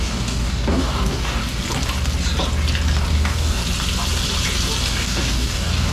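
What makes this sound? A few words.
frying fish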